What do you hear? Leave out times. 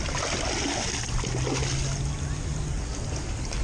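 Irregular splashing and sloshing of surface water as a school of Australian salmon busts up, feeding on the surface.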